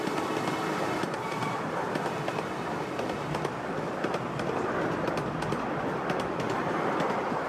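Passenger cars of a 12-inch gauge miniature railway rolling past, a steady rushing rumble of steel wheels on rail with irregular sharp clicks as the wheels cross rail joints.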